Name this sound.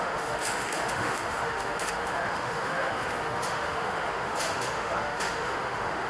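background noise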